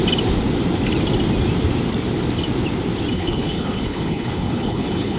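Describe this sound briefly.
Outdoor riverside bush ambience.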